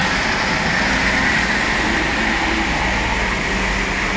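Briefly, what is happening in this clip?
High-pressure spray wand at a self-serve car wash spraying a car.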